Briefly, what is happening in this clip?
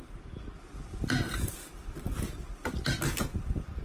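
Close-up eating sounds with a steady low rumble, broken by sharp knocks of a glass salad bowl against a plate.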